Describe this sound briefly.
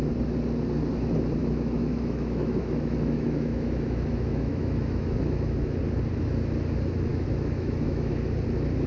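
Wakesurf boat's inboard engine running steadily under way, a continuous drone mixed with wind rushing over the microphone.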